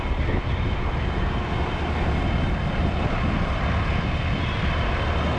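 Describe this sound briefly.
Fire apparatus engine running steadily, a constant mechanical drone with faint steady high tones above it.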